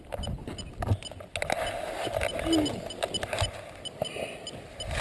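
Paragliding harness straps and buckle being handled close to the microphone: a few sharp clicks and knocks with rustling of the gear.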